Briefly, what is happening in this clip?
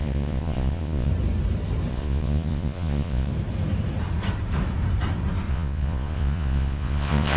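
Freight train cars rolling past: a steady low rumble of steel wheels on rail.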